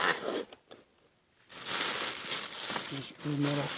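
A rustling noise lasting about a second and a half, followed by a short spoken sound.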